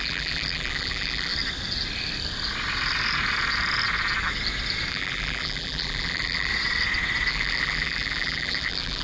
Coomba Park NSW, Australia - Imagine Mid Night
Frogs and cicadas orchestra at mid night. Recorded with Zoom H1 stereo recorder.